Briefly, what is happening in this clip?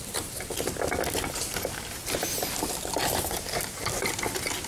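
Light, irregular clicks, taps and scrapes of a photocell being twisted by hand into the threaded side opening of an LED light fixture's housing.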